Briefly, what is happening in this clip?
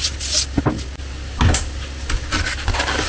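Cardboard being worked by hand.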